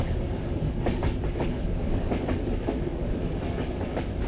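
Train wheels running over jointed rail track: a steady low rumble broken by sharp clicks in quick groups, the classic clickety-clack ('tactac-tadoum') made as the wheels cross the small expansion gaps between short rail lengths.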